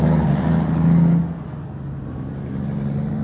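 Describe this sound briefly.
Loaded diesel dump truck pulling away and accelerating through the gears.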